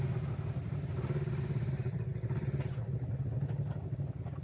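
Polaris RZR side-by-side engine running steadily as it drives along a dirt trail, with a few light rattles.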